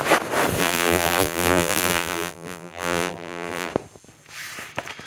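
Handling noise from a phone being moved and set up: rubbing and fumbling against the microphone, loudest in the first couple of seconds, then softer, with a sharp click about four seconds in and another about five seconds in.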